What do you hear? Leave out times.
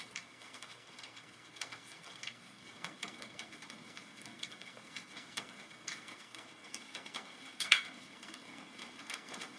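Hand work under the hood while an ignition coil is refitted.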